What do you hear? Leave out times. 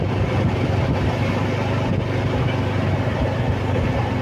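Steady low drone of a road vehicle's engine with road noise, heard from on board while it drives.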